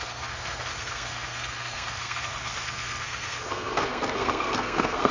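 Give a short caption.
LEGO trains running on plastic track: a steady low hum with hiss.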